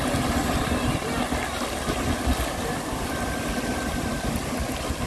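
Small Yamaha jet ski running on the water as it pulls away, a steady engine drone mixed with the rush of water spray, with wind on the microphone.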